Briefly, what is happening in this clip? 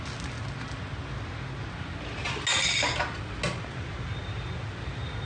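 A flat spatula scraping and knocking against a griddle pan as a chilla is folded and rolled in it: a few separate clinks and short scrapes.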